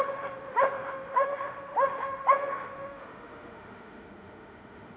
Recordings of the street at night from a 5th floor balcony. Mostly heard are a dog barking, a conversation between friends and the bell from a church.